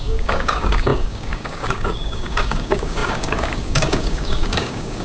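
Irregular small clicks, taps and scrapes of loosened screws and the louvered plastic refrigerator access vent panel being handled on a camper's outside wall, over a steady low rumble.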